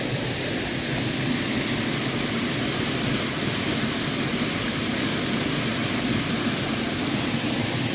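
Shallow stream of water rushing steadily over a pebble bed.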